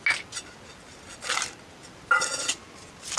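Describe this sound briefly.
Wooden spatula stirring and scraping whole spices (bay leaves, cinnamon sticks, dried red chillies, cumin) as they dry-roast in a non-stick pan.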